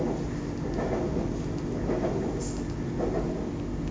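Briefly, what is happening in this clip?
Elevated BTS Skytrain electric train heard from inside the car while running.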